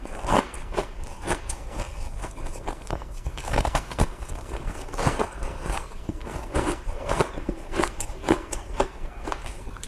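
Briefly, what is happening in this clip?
Close-up crunching and chewing of refrozen shaved ice: a dense, continuous run of crisp crackles as the packed ice is bitten and ground between the teeth.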